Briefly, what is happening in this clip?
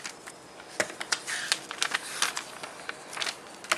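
Pages of a paper instruction booklet being leafed through by hand: irregular crisp rustles and small clicks of paper.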